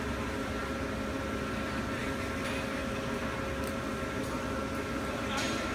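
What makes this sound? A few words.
machinery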